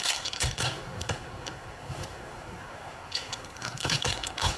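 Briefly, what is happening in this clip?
Plastic magnetic building tiles clicking and clacking as they are handled, snapped together and stacked: a scatter of sharp clicks.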